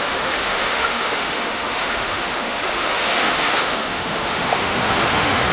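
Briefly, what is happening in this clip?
Ocean waves breaking and washing up a shore.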